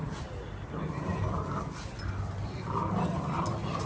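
Dogs growling in play during a tug-of-war over a plush toy: low, rasping growls that come in repeated stretches.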